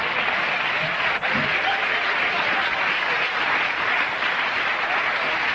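Studio audience applauding, a steady even clapping.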